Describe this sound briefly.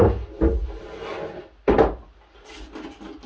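MDF boards being handled on a wooden frame: three wooden knocks.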